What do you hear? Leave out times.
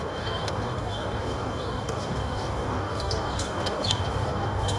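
Outdoor court ambience.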